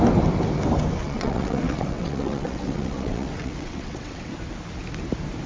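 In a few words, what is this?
thunderstorm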